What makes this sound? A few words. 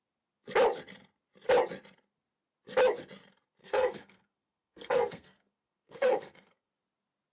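dog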